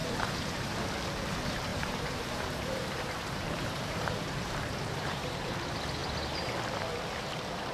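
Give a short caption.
Steady outdoor ambient noise, an even wash with a few faint clicks.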